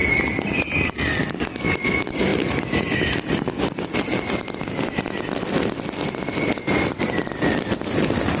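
Many fireworks and firecrackers going off at once: a dense, unbroken crackle of pops and bangs, with thin whistles from rising rockets.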